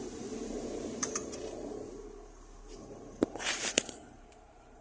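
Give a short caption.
Ford Aspire's 1300 cc engine idling, heard from inside the cabin.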